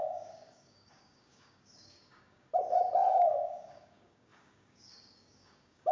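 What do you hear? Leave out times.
Female spotted dove cooing.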